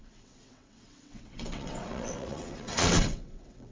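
Elevator door sliding along its track for about a second and a half, then hitting its stop with a loud bang.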